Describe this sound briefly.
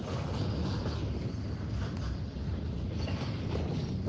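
Double-stack intermodal train's well cars rolling past at close range: a loud, steady rumble of steel wheels on rail, with repeated clacks as the wheel sets cross rail joints and a light wheel squeal at times.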